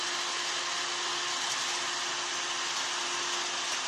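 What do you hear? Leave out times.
Stainless-steel cocoa powder grinding machine running steadily under load, milling cocoa cake into fine powder: a loud, even whirring hum with a constant whine over it.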